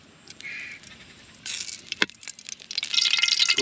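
Ghee sizzling as it melts in a hot aluminium karahi, faint at first and then a loud, dense crackle from about three seconds in. A single sharp clink of the metal spoon against the pan a little after two seconds.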